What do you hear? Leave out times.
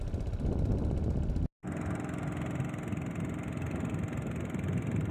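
Small air-cooled stationary petrol engine on an outrigger fishing boat running steadily, driving the long propeller shaft under way.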